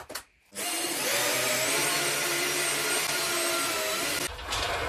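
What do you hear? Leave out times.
Cordless power tool running in bursts.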